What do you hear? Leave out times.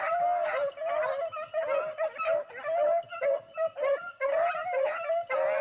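A pack of beagles baying together without pause, many overlapping voices at once, as the hounds run a rabbit's trail.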